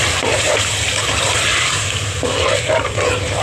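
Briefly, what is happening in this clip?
Chicken frying in oil and masala in a metal pot, sizzling as a spoon stirs it, with the spoon clicking against the pot a few times. The sizzle slowly dies down.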